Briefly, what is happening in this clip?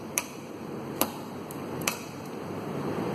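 Sharp, short clicks of a manual clock pulse switch being pressed by hand, about ten at uneven intervals, several in quick pairs, over a low steady background hiss.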